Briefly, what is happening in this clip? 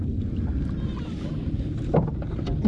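Steady low rush of wind on the microphone and water moving around a small open boat's hull, with a few faint clicks.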